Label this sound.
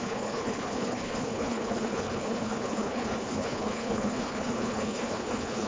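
truck engine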